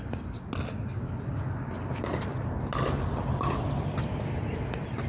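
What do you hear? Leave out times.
Pickleball rally.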